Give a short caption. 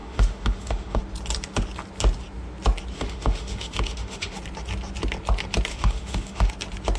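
Knife cutting into a rock bass behind the rib cage on a plastic cutting board: irregular sharp clicks and scrapes of the blade working through the fish.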